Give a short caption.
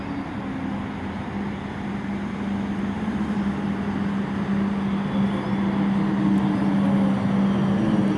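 Comeng electric multiple unit train approaching and pulling into the station, growing steadily louder.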